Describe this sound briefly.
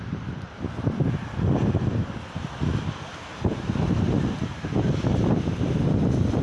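Road traffic rumbling, with wind gusting on the microphone.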